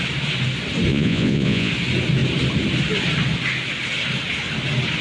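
Steady heavy rain: a continuous hiss of falling water and rain striking hard surfaces, with a deeper rumble swelling about a second in.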